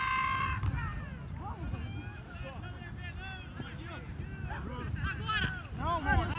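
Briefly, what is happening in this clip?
Distant shouting from players and spectators at an outdoor soccer match.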